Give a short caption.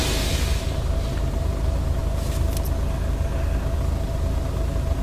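Steady low rumble of a car, heard from inside the cabin.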